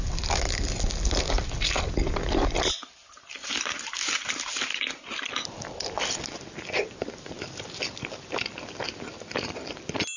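Close-miked biting and chewing of fast food, with crisp crunches. It is loud and dense at first, then about two and a half seconds in it drops to quieter, scattered crunching and chewing.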